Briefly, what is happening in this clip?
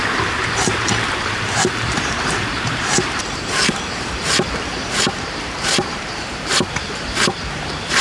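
Cleaver chopping vegetables on a wooden board.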